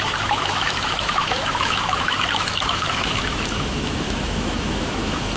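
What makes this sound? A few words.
stream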